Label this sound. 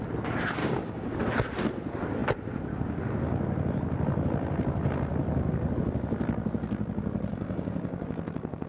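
machine gun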